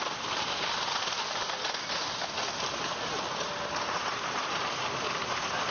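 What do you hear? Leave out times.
Steady outdoor city din at a busy station forecourt: an even rushing noise with no distinct events standing out.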